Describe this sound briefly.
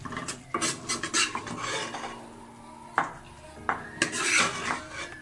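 Metal serving spoon scraping and clinking against a non-stick wok and a ceramic bowl as cooked keema is dished out: a string of irregular clicks.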